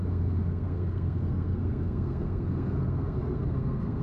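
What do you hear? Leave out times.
A car driving on the road: steady, loud tyre and engine noise.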